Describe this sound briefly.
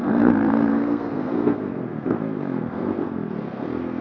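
Dirt bike engine heard close up from the rider's onboard camera, its pitch rising and falling again and again as the throttle is worked and the gears change around the track.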